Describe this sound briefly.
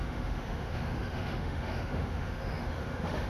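Shinano Railway electric train running at speed, heard from inside the passenger car.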